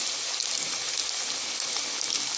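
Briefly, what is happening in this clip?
Breaded chicken-and-potato bread rolls deep-frying in oil in a wok on a low flame: a steady sizzle with scattered sharp crackles and pops.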